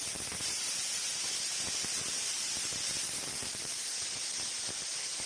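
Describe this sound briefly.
Pieces of buffalo tripe (botti) sizzling as they fry in a pan, stirred with a wooden spatula, heard in a few cut-together takes.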